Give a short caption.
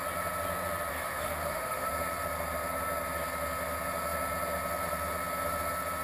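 Blade 350QX quadcopter's brushless motors and propellers whining steadily as it hovers, heard through its onboard camera.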